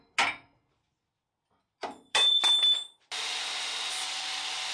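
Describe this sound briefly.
Steel tube-chassis fabrication: a short burst of a power grinder.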